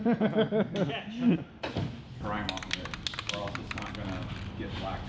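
A man's voice, then about two and a half seconds in, a rapid run of sharp clicks lasting about a second, like a rattle.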